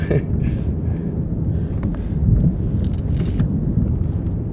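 Wind buffeting the microphone as a steady low rumble, with a few short rustles from handling near the start and about three seconds in.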